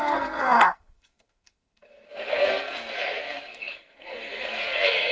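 A man's drawn-out yell, then two bursts of a prop chainsaw's engine-revving sound, each about two seconds long, with a short gap between them.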